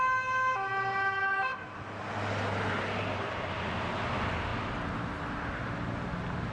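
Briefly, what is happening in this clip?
Dutch emergency vehicles' two-tone sirens, several sounding at once, over engine and traffic noise.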